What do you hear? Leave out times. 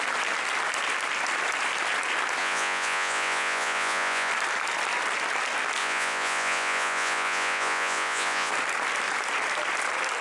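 Large audience clapping steadily in a sustained standing ovation.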